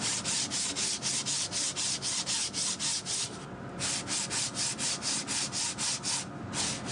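Hand block-sanding a carbon-fibre motorcycle muffler with a sanding sponge in quick back-and-forth strokes, about four a second, pausing briefly twice. The surface is being roughed to get the low spots out and give it a tooth for the next layer of resin.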